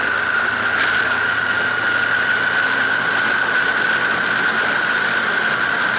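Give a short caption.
Riding noise from a camera mounted on a BMW R1200GS: a loud, steady high-pitched whine over the boxer-twin engine running at road speed, its note drifting slowly up and down.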